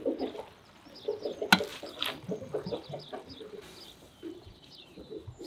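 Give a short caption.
Domestic birds, such as hens or pigeons, calling in short repeated notes.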